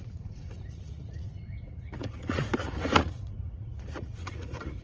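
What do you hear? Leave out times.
Cardboard box flaps and cardboard inserts being handled and lifted out of a shipping box, with scattered rustles and knocks.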